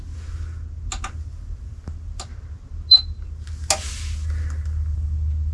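A few clicks, then a single short high beep about two and a half seconds in, as an Aims Power pure sine inverter is switched on. A low hum runs underneath.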